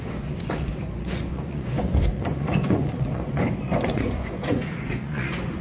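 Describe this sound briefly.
Door handle and lock rattling and clicking again and again as someone struggles to get a room door open, with a low steady hum underneath.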